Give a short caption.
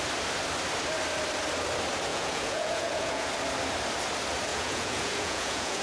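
Water splashing and churning as several water polo players swim hard across the pool, a steady rushing wash echoing in an indoor pool hall.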